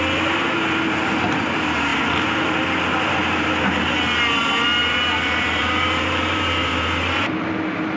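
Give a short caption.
Large tracked excavator working under load: a diesel engine running steadily, with a hydraulic whine that rises and falls in pitch as the machine lifts and swings a heavy granite block.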